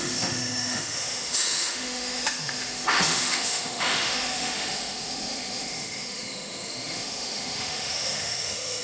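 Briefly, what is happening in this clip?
Core veneer patching machine running with a steady hum and a high, wavering whine.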